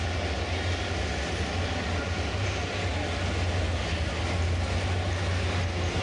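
Engines of show cars and a lifted pickup crawling slowly past, a steady low running hum with no revving, over the general murmur of a crowd in a large hall.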